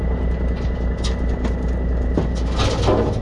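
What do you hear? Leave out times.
Excavator bucket dumping red dirt and rock into a dump truck bed.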